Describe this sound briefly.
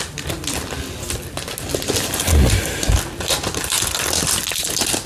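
Plastic wrapper of a SweeTarts Ropes candy pack crinkling in several spells with pauses between as it is handled and pulled at, without tearing open.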